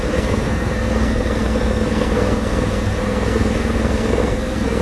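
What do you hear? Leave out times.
Honda Africa Twin motorcycle engine running steadily while riding along at road speed, with wind rush over the bike-mounted camera.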